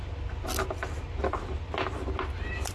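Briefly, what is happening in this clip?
A trading card and a rigid plastic toploader being handled as the card is slid into it: short scrapes and taps.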